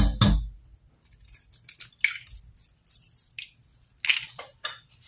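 Eggs being cracked against a bowl and broken open: a few sharp knocks right at the start, then scattered light crackles and taps.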